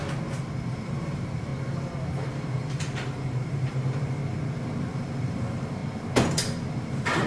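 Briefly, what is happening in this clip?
Steady low hum of kitchen equipment.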